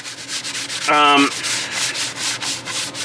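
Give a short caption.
Paper towel rubbing quickly over a large plastic model-kit part in rapid, repeated strokes, wiping off excess thinned black panel-line wash.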